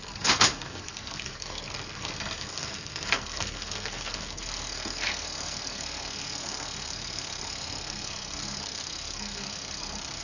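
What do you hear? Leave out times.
Bicycle drivetrain turning in a repair stand: a steady whirr of chain running over the rear derailleur and cassette, with three sharp clacks spread through it.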